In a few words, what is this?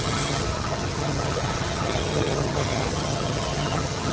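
boat engine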